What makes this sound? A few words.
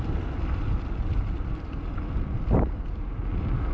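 wind noise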